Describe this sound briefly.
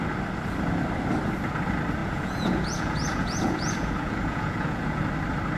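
Truck engine idling steadily.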